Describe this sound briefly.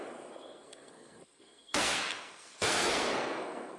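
Firecrackers going off one after another: about twenty sharp bangs at irregular intervals, some in quick runs of two to four, each fading away in a long echo.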